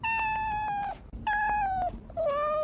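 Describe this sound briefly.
Cats meowing in a string of recorded clips.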